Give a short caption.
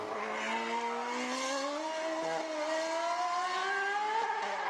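Formula 1 car's V8 engine at high revs on track.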